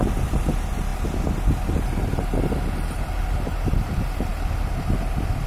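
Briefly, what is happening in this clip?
Diesel engine of a JCB tracked excavator running steadily with a low rumble.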